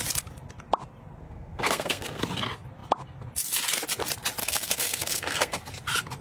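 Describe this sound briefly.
Crinkling and rustling of plastic and paper packaging being handled and torn open. The crinkling comes in irregular stretches.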